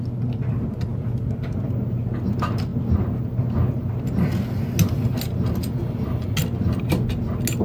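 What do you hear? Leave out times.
Small metallic clicks and rattles of a screwdriver, wires and flexible metal conduit being worked at a boiler circulating pump's electrical box as its supply wiring is disconnected.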